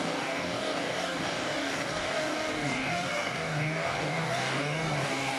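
A small engine running hard with a steady hum, its pitch shifting up and down for a moment partway through before settling; at this event it is most likely a portable fire pump's engine driving water through the hoses.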